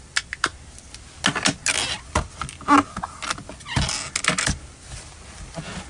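Hard plastic stamping tools being handled on a stamp positioner: a series of sharp clicks and knocks of clear acrylic pieces being set down and moved, loudest about one and a half seconds in. Softer rubbing near the end as a cloth towel wipes the stamp.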